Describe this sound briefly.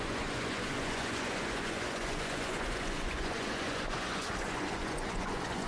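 Small glacial meltwater creek trickling steadily, with faint scattered footsteps on loose gravel.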